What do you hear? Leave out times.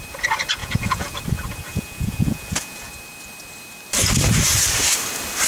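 Scattered light knocks and rustling as hands handle the water heater's copper pipe and fittings.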